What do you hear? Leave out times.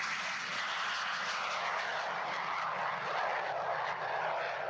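BAE Hawk T1 jet's Adour turbofan at take-off power.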